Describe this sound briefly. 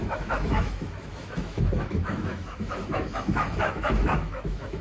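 Chow Chow dog panting in quick, repeated breaths.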